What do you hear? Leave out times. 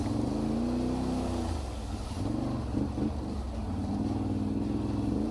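All-terrain vehicle engine running under load as it is ridden over a trail, its pitch rising and falling again and again with the throttle, with a few faint knocks.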